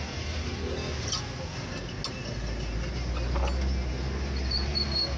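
A few sharp clicks and, near the end, light metallic clinks as a farrier handles his metal hoof-trimming tools and horseshoe nails, over a low rumble.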